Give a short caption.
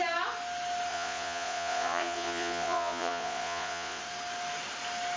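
Tineco Floor One S3 wet-dry vacuum mop running: a steady motor whine over the rush of its suction, unchanging throughout.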